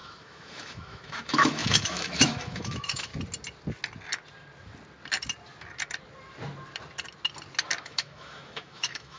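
Metal clinks and knocks of a pipe wrench being handled and set onto a threaded metal pipe fitting, with a dense cluster of clanks about one and a half seconds in, then scattered sharp clicks.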